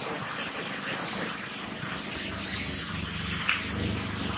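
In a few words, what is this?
ambience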